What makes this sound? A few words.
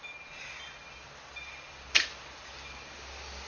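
barbell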